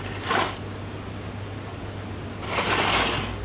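Cats lapping milk from a small bowl: short spells of wet lapping, the longest about two and a half seconds in.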